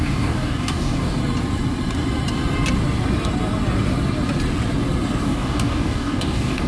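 Liver (kaleji) frying on a large steel tawa griddle: a steady low rumble with sizzling over it, and a few sharp clicks of the metal spatula against the griddle.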